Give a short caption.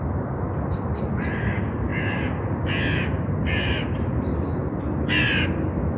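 A crow cawing.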